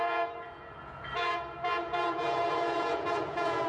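Commuter rail diesel locomotive's multi-tone air horn. A long blast ends about half a second in; after a short pause comes a series of blasts, some short and some longer, and the chord drops in pitch near the end as the locomotive passes close by.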